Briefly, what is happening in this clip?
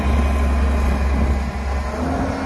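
Heavy diesel engine of an excavator working as it loads a dump truck, a deep rumble whose engine note steps up and down several times as the machine works under load.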